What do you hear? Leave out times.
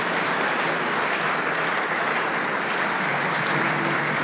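A large audience applauding.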